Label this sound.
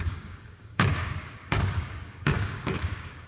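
basketball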